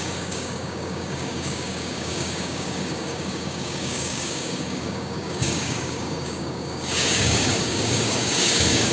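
Steady noise of machinery running in a metal-walled factory hall, a broad even roar. There is a single knock about halfway through, and the roar grows louder for the last two seconds.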